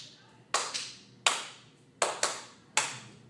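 Hand claps, about eight in an uneven rhythm, some in quick pairs, each with a short echo after it.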